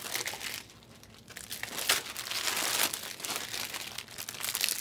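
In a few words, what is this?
card pack wrapper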